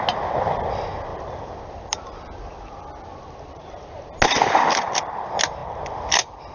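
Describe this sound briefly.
A shotgun fired several times in two quick volleys.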